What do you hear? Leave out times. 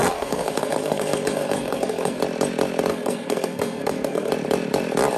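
Ported McCulloch Pro Mac 850 two-stroke chainsaw cold-started on choke with the decompression button: several hard pulls of the starter rope on a saw with high compression.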